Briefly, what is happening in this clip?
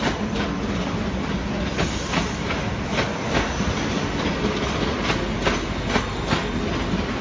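A two-unit ScotRail Class 334 electric multiple unit departing and passing close by. Its wheels clack over the rail joints in an irregular run of sharp clicks over a steady running hum.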